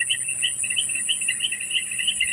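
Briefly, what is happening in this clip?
Insects calling.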